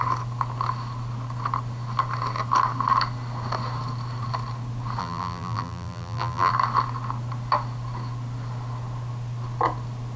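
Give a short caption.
Small plastic zip-lock bags of beads and strung bead strands being handled and set down on a table.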